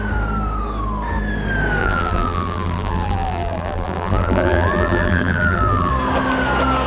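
Several police sirens wailing at once, each slowly rising and falling in pitch, over a low rumble of street traffic that grows louder about halfway through. Near the end a siren switches to a fast yelp.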